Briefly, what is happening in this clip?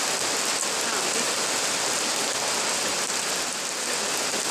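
Steady rain, heard from beneath a tent canopy.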